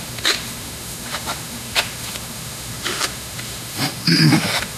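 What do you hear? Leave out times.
Scoring a soft clay slab's edges with a small hand tool: a few short, scattered scratches of the tool crosshatching the clay.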